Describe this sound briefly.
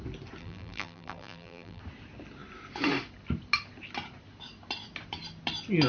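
Metal spoon clicking and scraping against a bowl while eating, many short clinks in a row.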